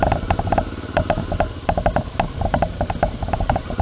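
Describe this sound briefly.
Single-cylinder motorcycle engine running as the bike is ridden over dirt and grass, with many sharp clicks throughout.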